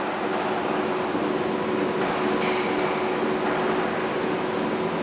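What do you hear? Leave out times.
Large chain link fence weaving machine running.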